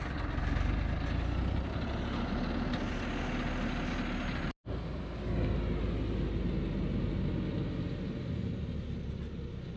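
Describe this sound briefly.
Engine of a loaded log truck under load as it climbs a muddy slope.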